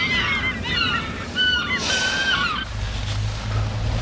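Gulls calling: a run of short arching cries, then a few longer drawn-out calls. They cut off about three seconds in, leaving a low steady hum.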